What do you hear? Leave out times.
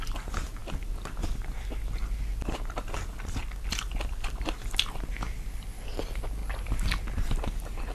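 Close-miked chewing of fried galunggong fish and rice, with irregular small crunches and clicks throughout.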